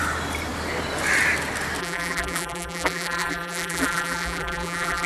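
Birds calling twice, about a second in and again near the end, over steady outdoor background noise.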